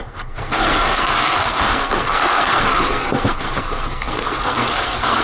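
Tissue packing paper rustling and crinkling as hands pull it out of a cardboard box, with a few light knocks.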